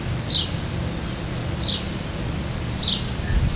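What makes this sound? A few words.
bird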